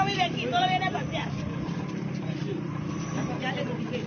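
Several people's voices, one clear for about the first second, then fainter talk overlapping, over a steady low rumble.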